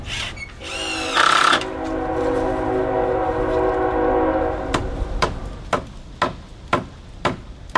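Hammer striking wooden boards, a steady run of sharp blows about two a second starting near the middle. Before the blows there is a held droning tone with a short loud blare about a second in.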